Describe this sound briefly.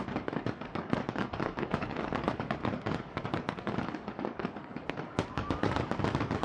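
Aerial fireworks in a rapid starmine barrage: a dense, continuous run of shell bursts, bangs and crackling with no pause.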